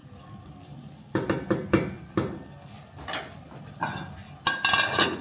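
Metal pots, dishes and utensils clinking and clattering: a string of sharp knocks starting about a second in, with the loudest, ringing clatter near the end.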